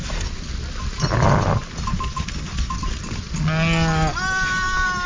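Sheep bleating in a milling flock: a short rough bleat about a second in, then two longer bleats one after the other near the end.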